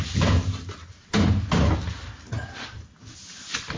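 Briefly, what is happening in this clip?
Irregular thumps, knocks and scuffs of a drawer-type microwave oven being handled and shifted into place at a cabinet opening.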